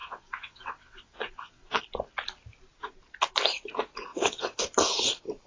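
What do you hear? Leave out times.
Close-miked wet eating of a giant raw oyster.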